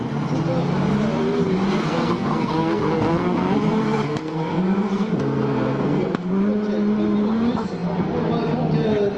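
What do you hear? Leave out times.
Several touring autocross cars racing on a dirt track. Their engines rev up through the gears, the pitch climbing and dropping back at each shift over and over, with overlapping engines and loose-surface tyre noise.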